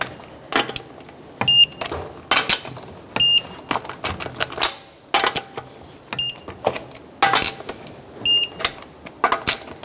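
Click-type torque wrench tightening wheel lug nuts to 130 ft-lb: irregular sharp metallic clicks, some with a short ring, as the wrench is worked round the nuts, with a few louder clicks where a nut reaches the set torque.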